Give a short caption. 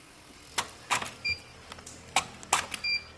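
Knife cutting pineapple and knocking against a cutting board.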